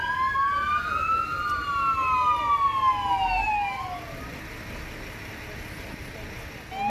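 Two fire engine sirens wailing together, each in slow rising and falling sweeps that overlap. They fade away about four seconds in, leaving quieter background noise.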